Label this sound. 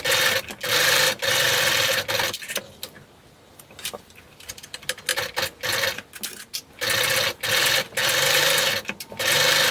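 sewing machine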